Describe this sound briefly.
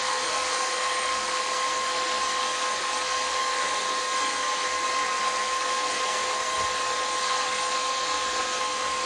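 Electric sander motor switched on, its whine rising quickly to a steady pitch and running.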